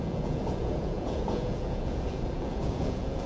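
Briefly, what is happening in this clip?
ED9M electric multiple unit running along the line: a steady rumble of wheels and running gear that grows gradually louder.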